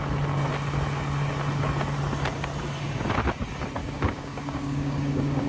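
Outboard motor running steadily at speed, a low even hum, with wind and rushing water. A couple of brief knocks come about three and four seconds in.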